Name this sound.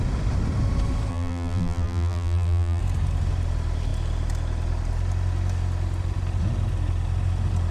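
motorcycle engine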